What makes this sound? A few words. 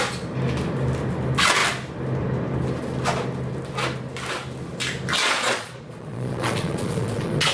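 packing tape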